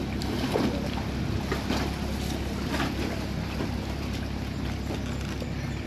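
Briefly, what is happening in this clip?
Boat engine running steadily.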